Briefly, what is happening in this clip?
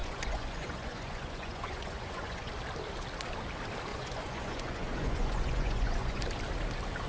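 Running water trickling and splashing steadily, with many small drips.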